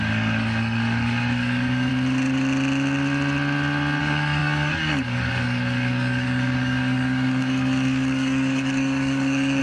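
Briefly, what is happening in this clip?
1968 Honda CB350 parallel-twin engine running hard under race load.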